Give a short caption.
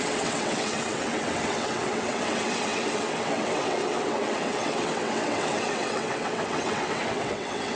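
CSX intermodal freight train passing close by: a steady, loud rumble and clatter of steel wheels on the rails as container well cars and trailer-carrying flatcars roll past, with faint wheel squeal at times.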